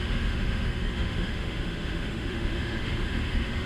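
Honda CBR600RR's inline-four engine running steadily at a cruise, heard muffled, over a low wind and road rumble.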